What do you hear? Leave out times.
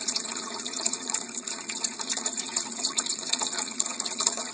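Aquarium filter's water return pouring steadily into the tank, a constant splashing flow.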